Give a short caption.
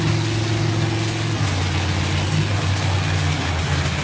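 John Deere tractor's diesel engine running hard under heavy pulling load.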